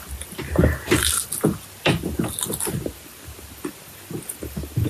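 A chicken nugget being chewed: faint, irregular crunching and wet mouth clicks, mostly in the first half.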